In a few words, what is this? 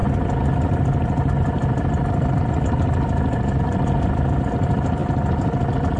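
boat engine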